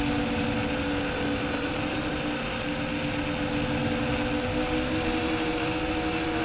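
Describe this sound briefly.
Brushless motors and triblade propellers of a modded MJX Bugs 3 quadcopter humming steadily in flight, heard from the camera on the drone itself. The pitch dips and rises a little a few times with the throttle.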